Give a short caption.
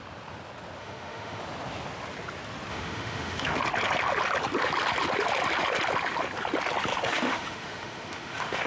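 A hand splashing and swishing in shallow muddy water.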